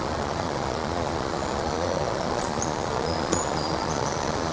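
Steady rushing outdoor background noise with a few short, high bird chirps from about two seconds in and a single sharp click about three and a half seconds in.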